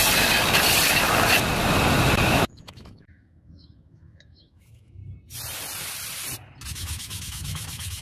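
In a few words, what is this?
sanding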